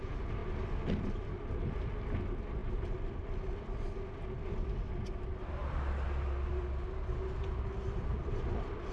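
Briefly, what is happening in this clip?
Steady wind rumble and rolling hum from a bicycle riding along a paved bike lane, picked up by a camera mounted on the bike.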